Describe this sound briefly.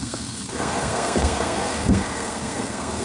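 Kitchen tap running into a stainless steel sink while cherry tomatoes are rinsed in their clear plastic clamshell under the stream, the water splashing off the box and fruit. A few sharp clicks and knocks from the plastic container being handled.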